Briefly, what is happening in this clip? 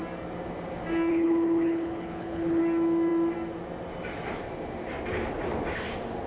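CNC machining centre milling aluminium with a 6 mm carbide end mill at 10,000 rpm under flood coolant.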